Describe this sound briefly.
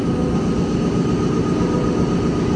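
Steady hum of a station platform with an electric train waiting to depart.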